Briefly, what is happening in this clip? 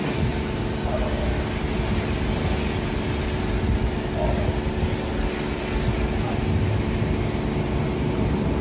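Istobal M'Start rollover car wash in its brush-wash stage: rotating brushes swishing over a wet car amid spraying water, with a steady machine hum underneath.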